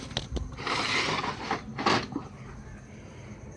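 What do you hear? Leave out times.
Sheets of printer paper rustling and sliding as they are handled in a Ricoh SP 200 laser printer's paper tray, with sharp plastic clicks from the tray and its guides.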